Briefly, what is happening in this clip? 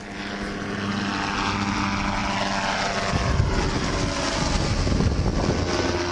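Low-flying gyrocopter's engine and pusher propeller droning overhead.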